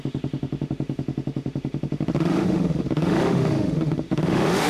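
Kawasaki Ninja 300 parallel-twin engine, just started, running through an SC Project slip-on muffler on a de-cat bend pipe with no dB killer. It idles with an even pulsing beat for about two seconds, then is revved in several throttle blips. The highest blip comes near the end.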